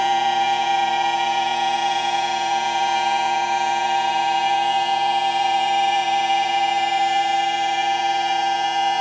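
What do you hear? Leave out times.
FS&S Thunderbolt 1000T tornado siren sounding a steady, loud tone at full speed. Its horn does not rotate because the rotator has failed, so the level stays even instead of sweeping. Its blower sounds to the owner as if it has had better days.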